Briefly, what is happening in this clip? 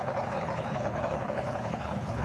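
A row of large lion-dance barrel drums played together in a fast, continuous roll, a dense steady drumming with no separate beats standing out.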